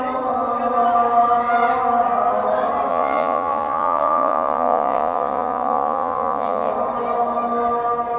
Sony PCM D-100, internal mics, part of the call for prayer, inside the courtyard of the huge mosque
20 December, ~13:00